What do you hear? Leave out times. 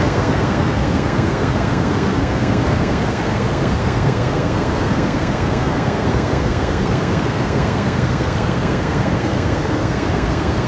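Steady rushing of a mountain stream pouring over rocks into a pool.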